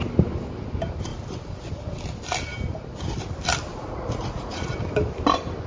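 Kitchen work on fresh bamboo shoots: a knife and the cut pieces knock and clink against the board and dishes in about half a dozen short, irregular clacks.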